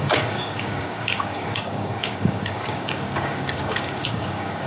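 Eating by hand from a steel plate: scattered small clicks and smacks from chewing and from fingers on the plate, the sharpest one about a third of a second in.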